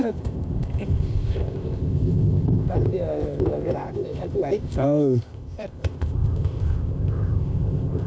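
A steady, low mechanical hum with evenly spaced overtones runs on without change. A voice talks briefly in the middle, and there are a few light knocks and clicks.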